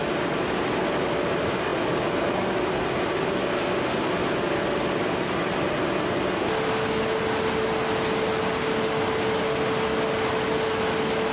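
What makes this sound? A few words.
creasing machine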